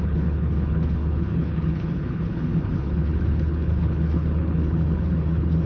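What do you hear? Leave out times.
Steady low engine and road rumble heard inside the cabin of a moving car.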